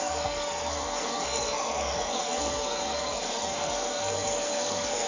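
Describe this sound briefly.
Handheld electric paint spray gun running steadily while spraying gold paint, a constant motor hum with a high hiss of spray.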